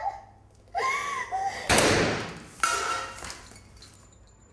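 A woman's pleading cry, then a single loud handgun shot about two seconds in, followed by a second sharp crack about a second later, the sound dying away over the next second or so.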